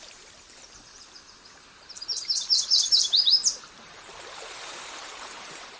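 A yellow-rumped warbler singing: one quick trill of about a dozen high, sliding notes, starting about two seconds in and lasting about a second and a half. Under it is a steady outdoor background hiss.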